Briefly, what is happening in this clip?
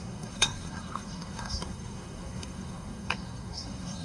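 Whiskey poured from a cat-shaped decanter into a small glass, with a few sharp clinks of the stopper and glass.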